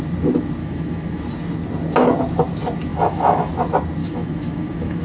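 Light clicks and knocks of a lawn mower magneto coil and multimeter probes being handled on a workbench, a small cluster about one and a half seconds in and a few more after, over a low steady hum.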